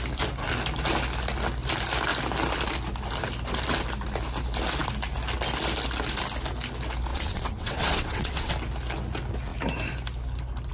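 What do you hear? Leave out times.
Plastic shipping packaging crinkling and crackling as it is handled and picked open by hand.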